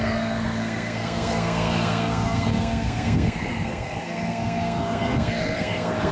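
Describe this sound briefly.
An engine running steadily at a constant speed, a low even hum.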